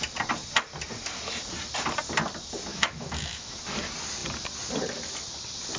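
Irregular small metal clicks and knocks from hands working a brake-line fitting on a hydraulic handbrake, over a steady high hiss.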